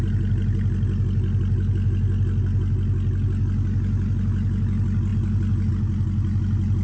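Dodge Charger's engine and exhaust idling steadily with an even pulsing rhythm, cutting off suddenly near the end.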